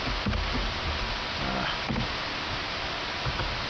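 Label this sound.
keyboard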